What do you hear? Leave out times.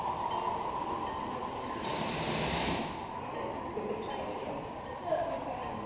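HO-scale model train running along a layout's track under digital (DCC) control, mixed with people's voices in the room.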